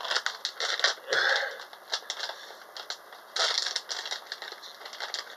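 Crinkly packaging crackling and rustling in the hands as a blind pack is torn open, in short irregular bursts of crinkles.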